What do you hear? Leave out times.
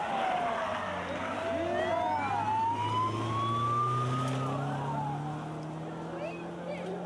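Siren of a rally course car wailing, each cycle rising slowly in pitch and falling faster, over the car's engine as it drives through a hairpin.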